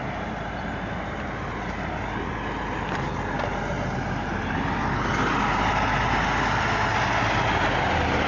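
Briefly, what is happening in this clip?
Diesel semi truck pulling an empty lowboy trailer.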